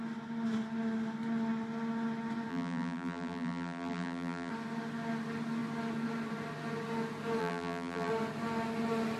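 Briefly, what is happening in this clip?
New Holland FR700 self-propelled forage harvester picking up and chopping a grass swath, with a tractor and trailer running alongside: a steady droning hum with a whine above it, growing louder as the machines draw closer.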